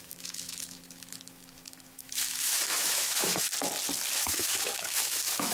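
Plastic wrapping and disposable plastic gloves crinkling and rustling as a food container is unpacked, with a few sharp clicks. It starts after a quiet first couple of seconds.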